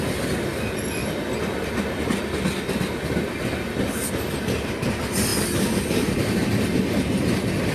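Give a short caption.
Express train passenger coaches rolling past close by.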